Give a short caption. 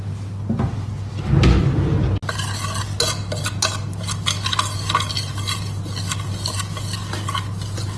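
Metal wire whisk scraping and clicking rapidly against a ceramic bowl as it mixes spice powders, yogurt and lemon juice into a thick marinade paste.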